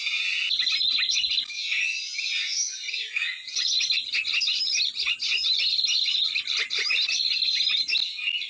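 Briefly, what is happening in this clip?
Dense, continuous twittering and chirping of small songbirds from a bird-lure call, played to draw birds to lime sticks. It starts abruptly.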